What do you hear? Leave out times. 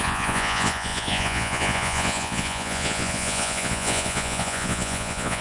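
Triple ground-fountain firework burning.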